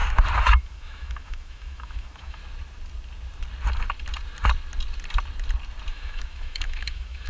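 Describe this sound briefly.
Mountain bike rattling over a rough dirt trail: the chain and frame clatter with each bump over a low rumble.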